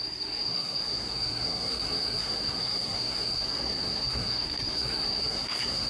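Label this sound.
fish splash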